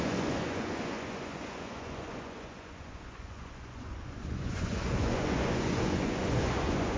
Felixstowe beach waves close shotgun 3min stereo reverb
A longer recording of waves breaking on Felixstowe Beach in Suffolk, England. Recorded using a mono shotgun mic, external pre-amp and Zoom H4. Recorded close to the water to try and capture the spray from the waves. Wind shield was used but a little bit of wind exists on the recording with a HPF used to minimise rumble. A little bit of stereo reverb has been added to give a bit of width to the mono recording.
Beach, England, Felixstowe, Field-Recording, nature, north-sea, Ocean, Sea, spray, Stereo, Suffolk, Summer, Water, Waves, wind